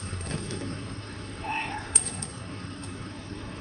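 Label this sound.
cat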